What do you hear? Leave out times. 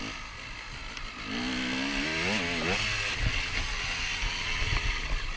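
KTM 250 EXC two-stroke dirt bike engine being ridden hard, revving up through the gears and dropping off again and again, heard from on board the bike.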